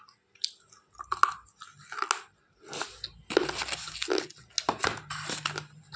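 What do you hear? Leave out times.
Slate pencils being bitten and chewed close to the microphone: sharp, irregular crunches and snaps with grinding chewing between them.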